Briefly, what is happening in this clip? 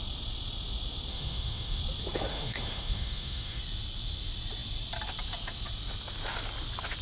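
Steady high-pitched chorus of insects. A few sharp clicks come over it.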